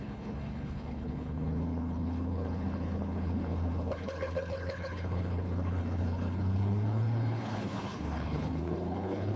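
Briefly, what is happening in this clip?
Heavy trucks' diesel engines run past at close range, their pitch rising and falling through gear changes.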